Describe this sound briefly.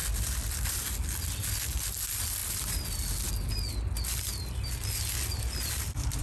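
Plastic sheet rustling and crinkling in irregular bursts as it is handled and wrapped around a branch for air-layering.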